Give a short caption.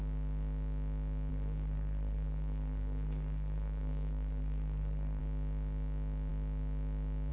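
Steady electrical mains hum with a buzzy edge, holding an even level throughout.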